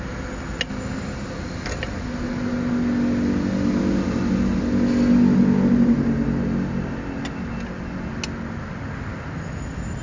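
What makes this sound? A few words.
car engine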